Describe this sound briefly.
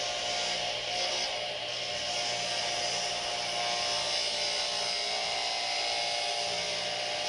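Radial arm saw running and ripping 3/4-inch plywood: a steady, loud cutting noise over the motor's hum.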